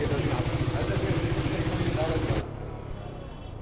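KTM Duke 390's single-cylinder engine idling with a steady, even pulse, running with the newly fitted Race Dynamics Powertronic ECU. About two and a half seconds in the sound cuts abruptly to a quieter engine and road noise while riding.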